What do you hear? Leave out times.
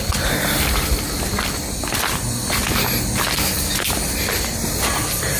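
Footsteps of people walking along a garden path.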